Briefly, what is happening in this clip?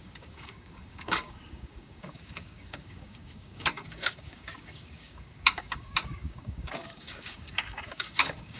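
Scattered light metallic clicks and knocks of hand tools working fasteners and parts in a car's engine bay, over a low steady background rumble.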